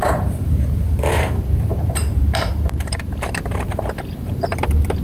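Small metallic clicks and taps as an e-bike crank arm is worked off its spindle by hand after its Allen bolt is undone. There is one sharp click about a third of half a second in, a brief rustle, and then a run of many quick light clicks.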